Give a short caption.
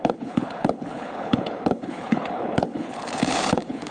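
A 20 mm consumer firework cake firing its finale: a quick run of sharp shots and bangs.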